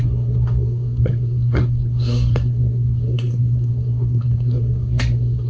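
Close-miked chewing and mouth sounds of a person eating soft food, with scattered short wet clicks and a brief smack about two seconds in, over a steady low hum.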